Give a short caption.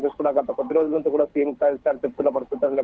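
Speech only: a man's voice reading news narration without pause, sounding band-limited.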